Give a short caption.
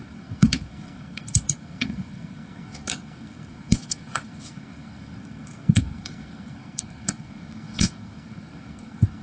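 Small plastic building bricks being handled and pressed together by hand.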